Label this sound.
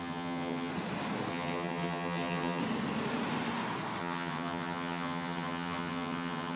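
background noise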